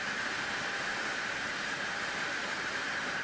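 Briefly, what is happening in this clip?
Steady rushing hiss of radio static.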